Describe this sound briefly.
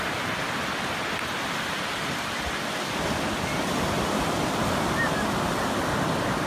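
Ocean surf breaking and washing up on a sandy beach in a steady wash of noise.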